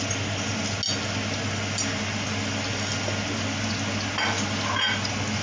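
Sliced onions and whole spices sizzling steadily in hot oil in a pressure cooker, the spices just added for tempering. A few short clicks and knocks are heard about a half and one and a half seconds in, and louder ones about four and four and a half seconds in.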